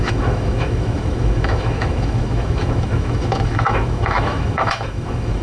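Light clicks and ticks of small metal fishing-reel parts (drag washers and the main gear) being handled and set down on the bench. There is a faint tick near the start, then a cluster of sharper clicks about three and a half to four and a half seconds in.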